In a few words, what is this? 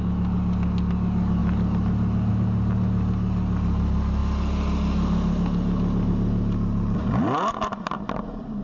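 car exhaust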